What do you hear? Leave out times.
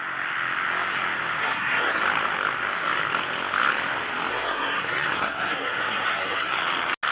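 Several motocross bikes' engines revving hard as riders race around the dirt track.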